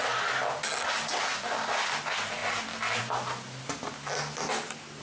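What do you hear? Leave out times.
Bursts of rustling and rasping rubbing as the legs move: leggings fabric and Buffalo platform boots brushing against each other, with a few light clicks.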